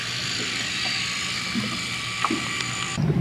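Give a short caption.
Cordless drill running steadily at high speed as the motor driving a homemade jet-drive pump's shaft, a thin high-pitched electric motor whine.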